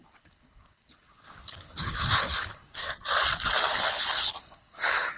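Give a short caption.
A person eating a chicken burger close to a clip-on microphone: crunching and chewing.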